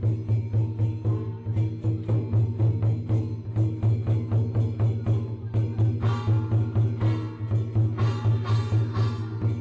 Dalongdong Baoan Temple, Taipei City - walking in the temple
walking in the temple